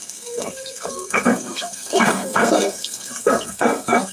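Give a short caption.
Perforated metal spoon scraping and knocking against a steel pot while stirring onions, ginger, green chillies and whole spices frying in oil.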